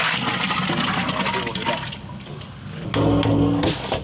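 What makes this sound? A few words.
pouring liquid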